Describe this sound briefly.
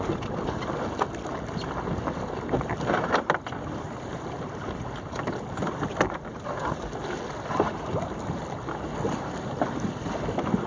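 Wind rushing over the microphone and water washing past the hull of a small sailing dinghy under sail, as a steady hiss with a couple of sharp clicks.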